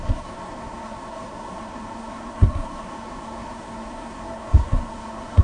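Steady electrical hum on the recording, with a few soft, low thumps spaced out across it.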